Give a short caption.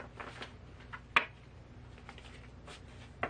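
A new deck of stiff tarot cards being shuffled by hand, the cards clacking against each other in a few separate sharp clicks.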